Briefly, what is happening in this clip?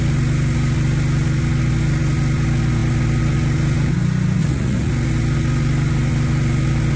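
Pressure washer running steadily while its jet hisses against a concrete path.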